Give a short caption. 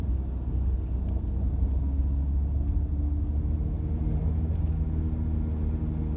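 Engine and road drone of a moving vehicle, heard from on board: a steady low rumble with engine tones that drift up and down in pitch.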